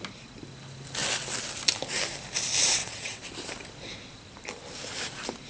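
Rustling and handling sounds at a dinner table: about two seconds of scratchy rustling a second in, then fainter rustles and a few light clicks.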